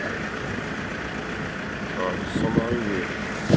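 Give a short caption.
A car running along a street, heard from inside the cabin: a steady engine and road noise.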